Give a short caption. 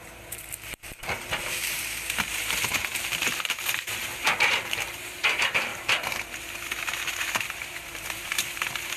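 Excavator engine running steadily under load as its bucket pushes over a big tree, with wood cracking and snapping as roots and branches break.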